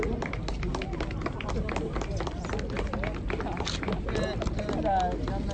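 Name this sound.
voices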